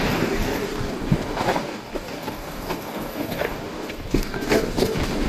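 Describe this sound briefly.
E-mountain bike ridden along a forest trail: tyres rolling over dirt and fallen leaves, with frequent sharp knocks and rattles from the bike going over bumps.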